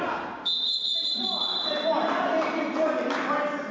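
A referee's whistle blown in one steady, high, shrill note for about a second and a half, starting just under a second in, over voices of coaches and spectators echoing in a gym.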